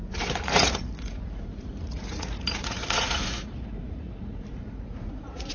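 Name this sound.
toy utensils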